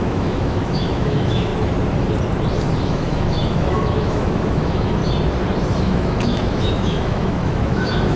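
Small birds chirping, short high notes about once a second, over a steady low rumble from a rail car approaching slowly on the elevated track.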